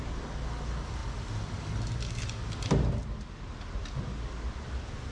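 A long knife working through a giant bluefin tuna carcass, with a few light scraping clicks and one dull thump about three seconds in. A low steady rumble runs underneath.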